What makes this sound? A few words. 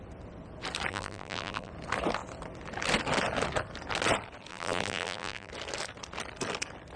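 plastic bag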